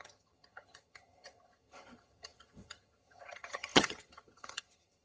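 Crinkling and clicking of a small plastic toy capsule and its wrapping being handled and pried at while trying to get it open, with a denser burst of crackling and one sharp click about three and a half seconds in.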